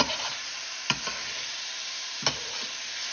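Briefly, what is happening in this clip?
Thin strips of beef sizzling in hot oil in a stainless steel skillet.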